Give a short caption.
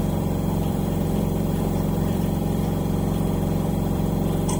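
LG FV309N front-loading washing machine running with a steady hum, its pitch holding constant, with a few faint clicks.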